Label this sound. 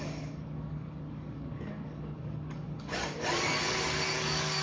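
running water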